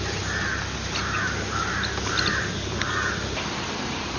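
A crow cawing five times in a row, a harsh call every half second or so.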